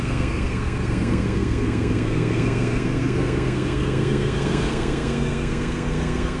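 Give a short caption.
Motorcycle engine running on the move, its pitch rising and falling as it accelerates and eases off through the gears.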